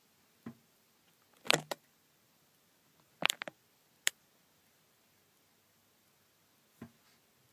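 Handling noise from the recording phone: a few sharp clicks and knocks at irregular intervals over near silence, loudest about two seconds in, with a double knock about three and a half seconds in.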